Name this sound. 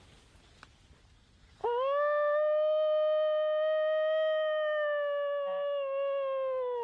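predator call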